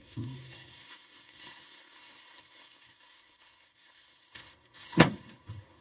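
Aluminium foil rustling faintly as a foil-wrapped chicken is pushed into a toaster oven, then, about four and a half seconds in, the toaster oven's door shutting with one loud clack and a short rattle after it.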